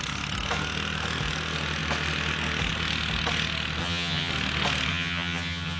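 Quad ATV engine running steadily as the four-wheeler drives along a dirt track.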